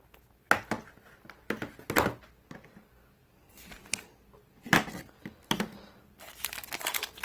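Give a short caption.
Foil wrapper of a trading-card pack crinkling and tearing as it is handled and ripped open.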